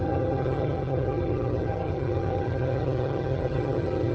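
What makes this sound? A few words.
train horn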